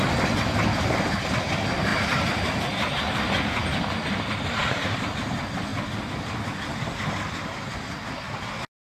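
Southern Railway 401 steam locomotive and its coach rolling along the track, the wheels clicking over the rails. The sound grows gradually fainter, then cuts off abruptly about eight and a half seconds in.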